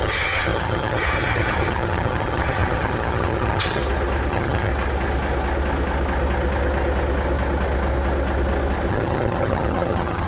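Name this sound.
diesel locomotive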